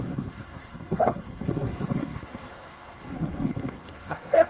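Wind on the microphone and small waves washing on the shore, with two short, high-pitched barks from an excited dog, about a second in and near the end, the second one loudest.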